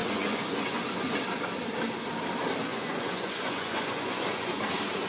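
Freight train of tank cars rolling past, a steady, unbroken noise of steel wheels running on the rails.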